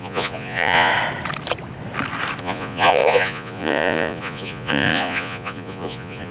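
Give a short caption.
Small splashes and water sloshing at the side of a small wooden outrigger fishing boat, as a hooked fish is put into a mesh net hung over the side.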